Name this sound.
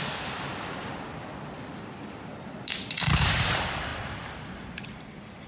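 fireworks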